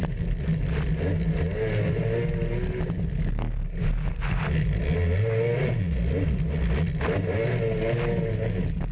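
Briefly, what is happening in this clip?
Racing jet ski engine running hard at high revs, its pitch falling and rising again repeatedly as the throttle is eased and opened, over a constant rush of wind and water.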